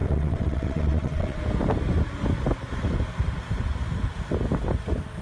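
Heavy wind buffeting on the microphone of a moving bike, a loud uneven rumble with crackles, over vehicle and road noise.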